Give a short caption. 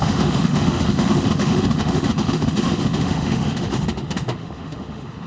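Start-up of a B-25 Mitchell's Wright R-2600 Cyclone twin-row radial engine.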